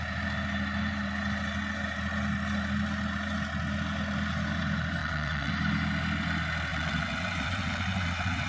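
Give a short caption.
Sonalika DI-50 RX tractor's diesel engine running steadily under load while tilling the soil.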